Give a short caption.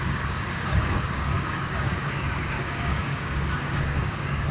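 Engine and road noise heard from inside a moving vehicle: a steady low hum.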